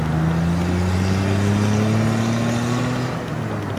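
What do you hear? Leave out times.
Motorcycle engine running while riding.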